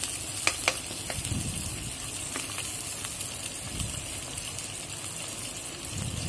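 Onions and tomato sizzling in oil with a little water in a non-stick wok, stirred with a wooden spoon. Two sharp clicks come about half a second in, with softer stirring strokes after.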